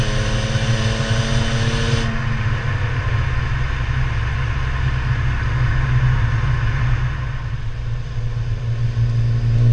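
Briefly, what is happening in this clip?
Exhaust of a 1997 BMW 520i's M52B20 2.0-litre straight-six, decatted and running through a Scorpion rear muffler, heard right at the tailpipes while driving.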